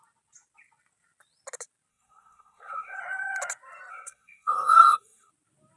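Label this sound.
monkey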